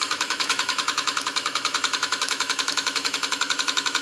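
SEL Junior 1530 toy steam engine running with its single oscillating brass cylinder, giving a rapid, even chuff-and-click about eight or nine times a second. It is short of steam on its small burner and running below its proper pace.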